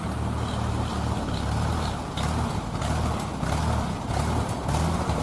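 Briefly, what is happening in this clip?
A vintage tractor engine idling steadily.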